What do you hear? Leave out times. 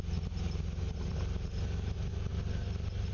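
Volkswagen Beetle's engine running steadily at low speed on a rough dirt track, heard from inside the car, with frequent small knocks and rattles.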